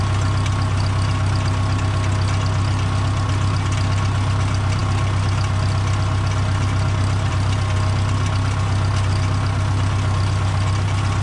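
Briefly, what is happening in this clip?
Old tractor's diesel engine running steadily under load while driving a rotary hay tedder, heard from the driver's seat.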